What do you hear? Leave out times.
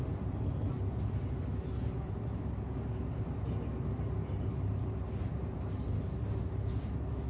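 City bus driving along at steady speed, heard from inside the passenger cabin: a constant low rumble of engine and road noise with a faint steady whine and occasional faint clicks.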